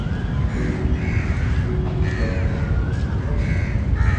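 Crows cawing over and over, harsh calls about once a second, against a steady low outdoor rumble.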